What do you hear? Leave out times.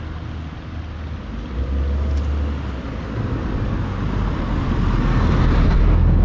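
A car driving.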